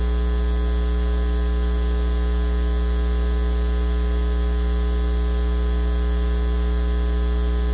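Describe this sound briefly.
Steady electrical mains hum: a deep, constant buzz with a ladder of higher overtones, unchanging and with nothing else heard over it.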